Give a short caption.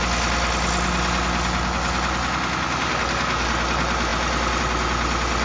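Engine of heavy machinery running steadily at a low, even note.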